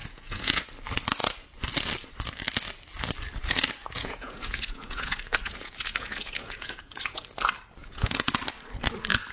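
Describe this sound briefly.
Border collie biting and chewing chicken pieces fed from a hand, a dense run of crunchy bites and chewing.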